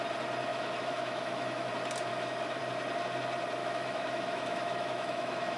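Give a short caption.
Metal lathe running under a roughing cut along a metal shaft with a carbide insert, a steady machine noise with a constant tone and no chatter.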